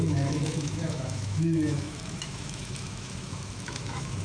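Oil sizzling and crackling with fine pops as chicken shami kababs shallow-fry in a pan. Two short low sounds stand out, one shortly after the start and a louder one just under two seconds in.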